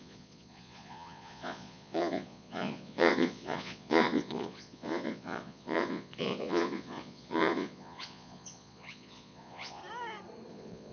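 Macaques calling in a rapid series of loud harsh screams, some rising into shrill high squeals. The calls start about one and a half seconds in and stop about nine and a half seconds in.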